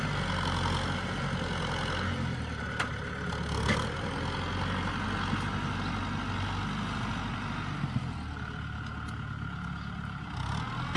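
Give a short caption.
Kubota tractor's diesel engine running steadily while the tractor moves along a mound of earth.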